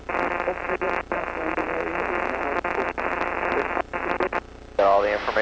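Weak, garbled automated weather (AWOS) broadcast heard over the aircraft radio in the headsets: a tinny, narrow voice that keeps dropping out for split seconds because the station is behind a hill. It cuts off a little before the end, when a voice comes on the intercom.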